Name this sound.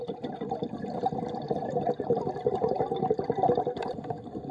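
scuba bubbles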